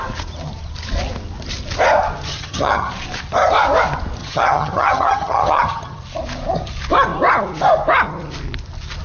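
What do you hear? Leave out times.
A man's voice talking through most of the stretch, with a dog barking among it.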